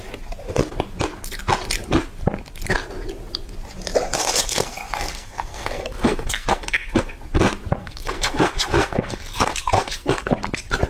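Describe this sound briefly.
Close-miked biting and chewing: a woman crunching through purple bars coated in green powder. Sharp crunches come at irregular intervals between softer chewing.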